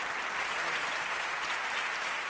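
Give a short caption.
Concert audience applauding steadily.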